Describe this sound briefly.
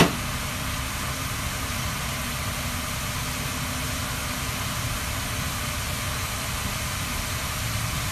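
Chicken pieces sizzling steadily in a frying pan.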